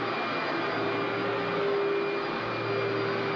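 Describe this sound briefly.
Commercial upright vacuum cleaner running on carpet: a steady motor whine over the rush of air and the brush roll.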